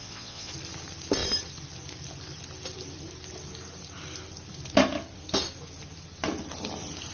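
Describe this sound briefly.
Diced potatoes and cut green beans sizzling in hot oil in a kadhai, a steady frying hiss. Now and then a steel ladle stirring against the pan makes sharp clinks and scrapes.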